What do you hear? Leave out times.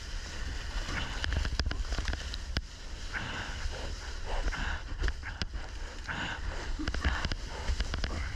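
Water rushing and splashing around a surfboard as it rides a small wave and runs into whitewater, close to the microphone, over a constant low rumble with many short splashy crackles.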